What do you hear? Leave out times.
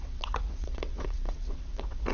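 Close-miked biting and chewing of a cookie dipped in nut cream, with scattered crunches and wet mouth clicks. A steady low hum runs underneath.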